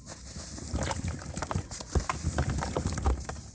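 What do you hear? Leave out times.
Hands crumbling dry cement chunks, with soft thuds, crackles and the trickle of powder and pieces falling into a plastic tub.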